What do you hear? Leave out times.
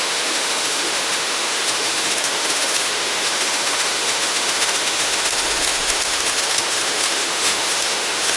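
Leafy brush and dry branches rustling and crackling as a long deadwood branch is dragged out of a thicket.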